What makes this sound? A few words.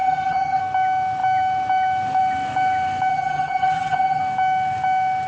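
crossing bell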